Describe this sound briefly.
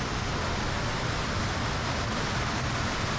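Fast-flowing river water rushing steadily, a continuous even hiss of falling and churning water.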